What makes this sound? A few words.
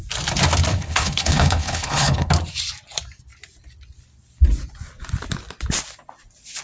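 handling noise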